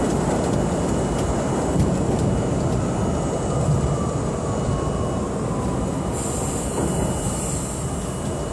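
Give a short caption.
R32 subway car running on the rails through the tunnel and into a station: a steady rumble and wheel noise that slowly eases as the train slows.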